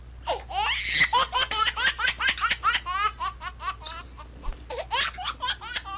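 A baby laughing: a quick run of high, giggling laugh syllables, several a second, each sliding up or down in pitch.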